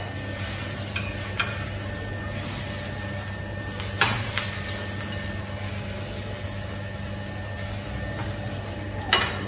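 Pesarattu (mung bean dosa) sizzling as it fries on a flat pan, over a steady low hum. A spatula clicks and scrapes against the pan several times, loudest about four seconds in as the dosa is lifted and flipped.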